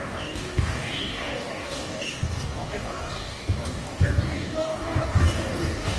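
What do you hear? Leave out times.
Basketball game on a hardwood court in a large echoing hall: the ball knocking on the floor as it is dribbled, several short high sneaker squeaks, and the shouting and chatter of players and spectators.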